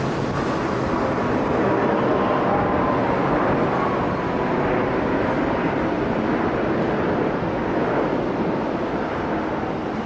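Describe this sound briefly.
JR West electric commuter train running into the platform: steady wheel-on-rail and motor noise as the cars pass, with a faint motor whine.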